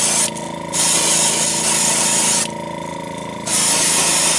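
Airbrush spraying pearl green paint in three spells of hissing air. The spray stops about half a second in, runs again from about one second to nearly three, and comes back for about a second near the end, over a steady hum.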